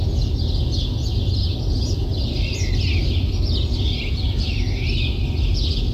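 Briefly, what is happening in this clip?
A chorus of many small birds chirping and trilling at once, in quick overlapping calls, over a steady low rumble of the city.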